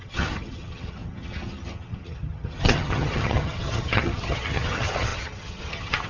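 Gazelle 4T tent's rainfly fabric rustling and crinkling as it is dragged off the tent frame. A few sharper crackles stand out, the loudest about two and a half seconds in.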